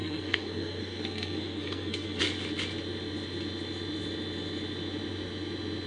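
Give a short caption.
Plastic packaging bags crinkling and rustling in short, scattered bursts as items are handled and unpacked, over a steady background hum.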